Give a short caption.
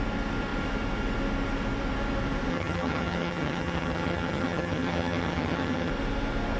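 Steady engine drone with a few constant hums, running evenly without change in speed.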